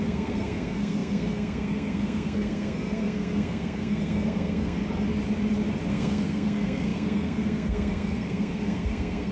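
A steady low mechanical drone holding one constant low hum, with no separate events standing out.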